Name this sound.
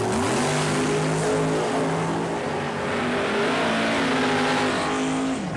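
race car engine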